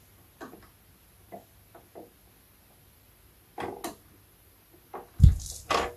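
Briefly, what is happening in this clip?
JVC QL-F61 automatic direct-drive turntable cueing itself: faint mechanical clicks as the tonearm lifts and swings out over the record.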